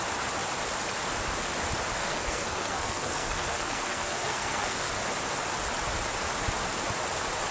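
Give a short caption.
Steady rush of fast-flowing water tumbling over stones in a narrow concrete- and stone-walled ditch.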